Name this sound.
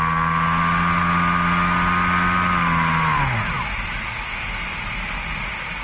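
model airplane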